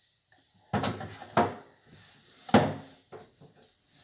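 Knocks and thuds of kitchen items being handled and set down on a counter: three solid knocks, the third the loudest, followed by a few light clicks near the end.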